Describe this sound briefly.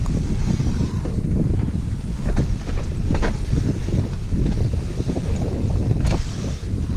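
Wind buffeting the camera microphone during a fast descent on an Orbea Rallon enduro mountain bike, with tyres rolling over a dirt trail and the bike rattling. Several sharp knocks from the bike hitting bumps.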